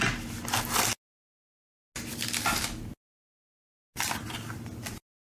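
Handling of a cardboard trading-card box and its plastic-cased cards: a few soft knocks and clicks with light rustling. The sound cuts in for about a second every two seconds, with dead silence between.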